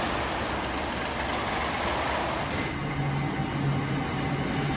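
Two English Electric Class 37 diesel locomotives running slowly, a steady rumble. About three seconds in, this gives way to a Class 325 electric multiple unit approaching with a steady low hum that grows louder.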